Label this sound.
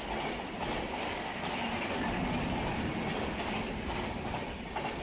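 passing train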